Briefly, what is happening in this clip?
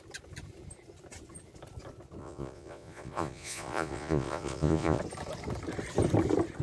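A mule's hooves clip-clopping on a dirt track while the wooden cart it pulls knocks and rattles behind it, the harness chains jingling.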